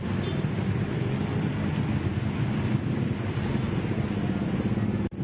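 Floodwater from an overflowing canal gushing through gaps in a fence and splashing onto a flooded road: a steady, loud rushing, with a low engine hum underneath. The sound breaks off briefly about five seconds in.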